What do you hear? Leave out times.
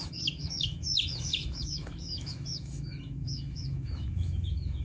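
Baby chicks peeping.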